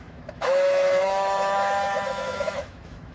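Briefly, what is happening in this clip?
Handheld battery strapping tool sealing a plastic strap around a bale. First a short motor whir with a changing pitch.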